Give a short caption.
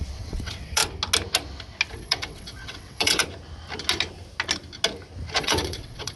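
Adjustable wrench working a bolt on a steel cultivator shank clamp: irregular sharp metal clicks and clinks as the wrench meets the nut and brackets.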